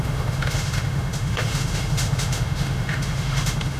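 Soup bubbling at a rolling boil in an aluminium pot over a charcoal stove, with scattered small ticks and one sharper click about one and a half seconds in, over a steady low hum.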